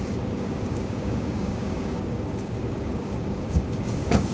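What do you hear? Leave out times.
Interior running noise of an H set (OSCAR) electric multiple unit train on the move.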